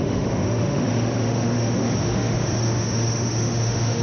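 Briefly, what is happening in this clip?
C-130 Hercules four-engine turboprops running as the transports taxi: a loud, steady propeller drone with a high whine above it.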